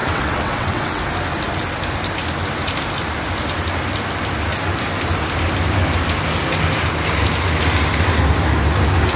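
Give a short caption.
Heavy rain pouring onto gravel, concrete and a waterlogged road: a steady, dense hiss of drops.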